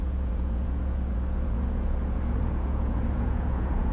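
Leadshine hybrid stepper motor on a CS-D508 closed-loop drive, turning slowly at a low feed rate: a steady low hum with a faint higher tone.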